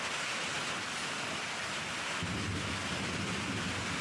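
Steady rain falling outdoors. About halfway through, a low rumble of thunder joins in and carries on.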